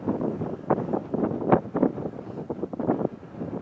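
Wind buffeting the microphone in irregular, uneven gusts.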